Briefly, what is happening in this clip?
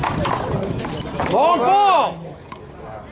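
One-wall paddleball rally: solid paddles striking a rubber ball and the ball smacking the concrete wall, a string of sharp, hollow knocks, with short shouts from players and onlookers in between.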